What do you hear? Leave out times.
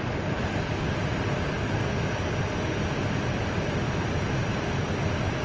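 Steady rush of Airbus A320 cockpit noise while taxiing slowly: engines at idle thrust and the air conditioning, with a faint high whine.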